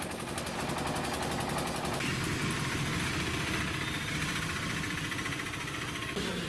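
An engine running close by with a rapid, even chugging beat, over steady street traffic.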